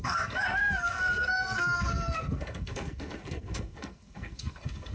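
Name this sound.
rooster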